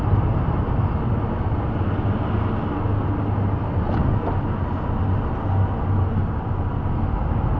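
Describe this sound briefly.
Engine and road noise heard from inside a moving vehicle's cab.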